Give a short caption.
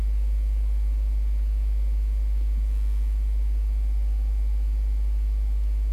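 Steady low electrical mains hum with a stack of fainter steady tones above it; nothing else stands out.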